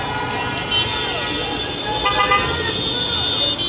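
A car horn sounding in a held blast of a few seconds over traffic noise, with voices calling out.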